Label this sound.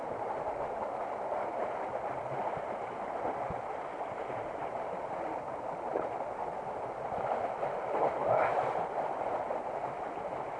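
river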